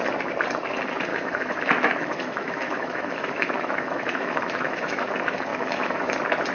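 A pan of coconut-milk red curry at a rolling boil in a wok, bubbling and popping steadily.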